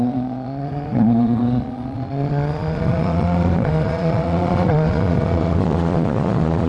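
Motorcycle engine accelerating hard through the gears, its pitch climbing in each gear and dropping back at each of about four upshifts. Wind rushing over the microphone takes over near the end as the bike reaches speed.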